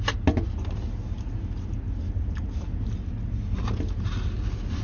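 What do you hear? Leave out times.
Scattered scrapes and clicks of a styrofoam takeout clamshell being handled while food is eaten from it, over a steady low rumble in a car's cabin.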